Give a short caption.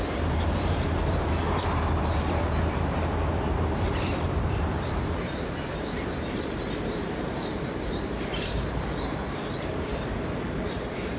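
Outdoor ambience.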